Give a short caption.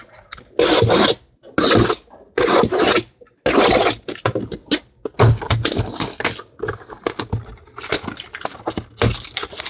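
Trading-card boxes being torn open and handled: repeated tearing and crinkling of wrapping and cardboard, with a few sharp knocks as boxes are set down on the table.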